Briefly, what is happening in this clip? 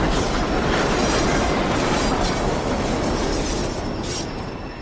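Subway train passing, its noise slowly dying away.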